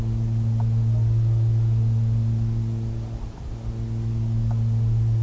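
A steady low hum with a few overtones, held in two long stretches with a brief dip about halfway through.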